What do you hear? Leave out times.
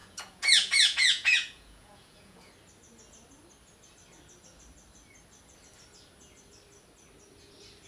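Green parakeet calling in loud bursts of rapid, harsh, repeated shrieks.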